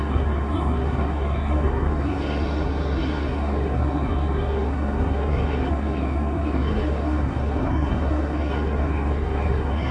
Soundscapes > Other
A Spring Day With Machinery and Birds In A Residential Neighborhood-002
This is part 2 of a 3 part field recording taken one spring day in a neighborhood. There was lots of machinery and birds. The first part feature heavy machinery. This second part features birds, a dog barking and chainsaw.